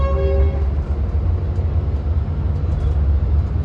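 Passenger train running with a steady low rumble, and a short pitched tone sounding briefly at the start.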